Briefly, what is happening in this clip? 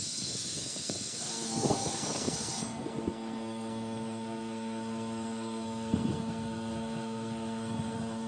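Steady rush of air from a compressed-air-powered vacuum bleeder drawing old fluid out of a clutch hydraulic system.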